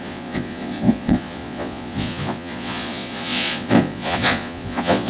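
Handling noise from a tablet being moved while it films: scattered clicks and rustles, one sharp click about a second in, and a longer hissing rustle near the end.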